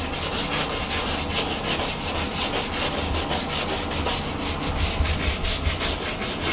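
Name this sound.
scrubbing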